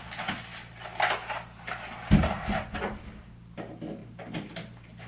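Rummaging in a kitchen wall cupboard: a string of light knocks and clatters as items and a box of dry pasta are moved, with one heavier thump a little over two seconds in as the cupboard door shuts.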